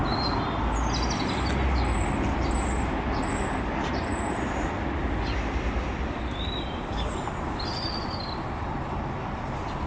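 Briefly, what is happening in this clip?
Small birds chirping a few times over a steady low outdoor background rumble.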